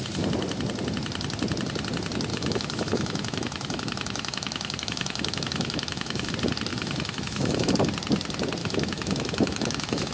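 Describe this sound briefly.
A boat engine running with a fast, even rattle.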